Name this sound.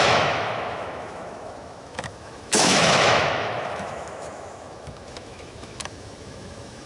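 rifle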